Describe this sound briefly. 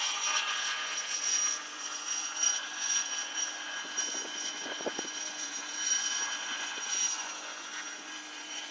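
Radio-controlled model helicopter in flight: a high, steady whine of motor and rotor blades that swells and fades as it moves about.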